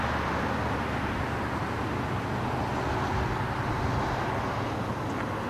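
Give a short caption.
Road traffic going by: a steady rush of tyre and engine noise that swells and eases, with a low rumble underneath.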